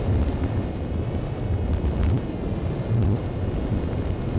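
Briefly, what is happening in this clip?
Airflow rushing and buffeting over the microphone of an RC model plane's onboard camera in flight, a loud, steady rumble.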